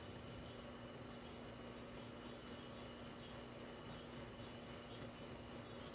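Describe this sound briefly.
Chorus of night insects.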